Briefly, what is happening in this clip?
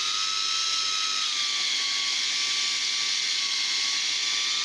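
Homemade bandsaw built from a DeWalt circular saw: its universal motor, run at reduced voltage from a transformer, whines steadily as the narrow blade saws through a thick spruce beam.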